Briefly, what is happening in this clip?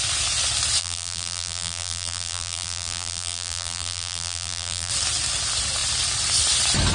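Pieces of grass carp frying in hot oil in an iron karahi, a steady sizzle.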